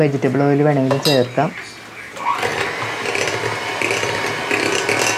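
An electric hand mixer with twin wire beaters switches on about halfway through, after a few spoken words, and runs steadily, beating butter into a whisked egg-and-sugar cake batter.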